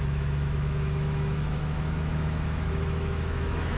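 Tractor engine running steadily under load while pulling a plough through stubble.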